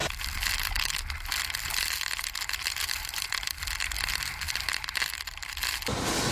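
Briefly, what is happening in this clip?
Severe thunderstorm wind and driving rain lashing a car, heard from inside: a dense, steady rush of wind and rain on the body and windshield.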